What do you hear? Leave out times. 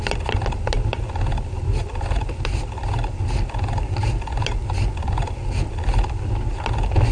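A bicycle climbing a steep street, heard from a handlebar-mounted camera.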